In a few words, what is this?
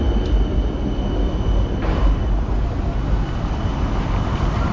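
tram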